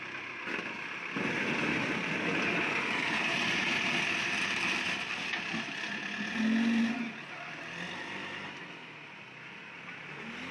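Backhoe loader's diesel engine running, growing louder about one and a half seconds in and staying loud for several seconds before easing off, with a brief low tone about six and a half seconds in.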